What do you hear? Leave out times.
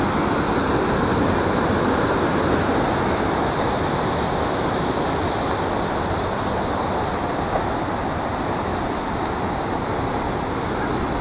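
Steady rush of water spilling over a low concrete weir and down its steps, with a high insect drone over it.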